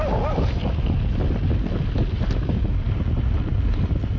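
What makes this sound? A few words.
wind noise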